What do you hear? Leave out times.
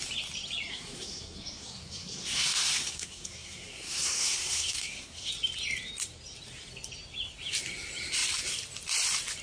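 Outdoor ambience with birds chirping faintly, broken a few times by short rustling noises.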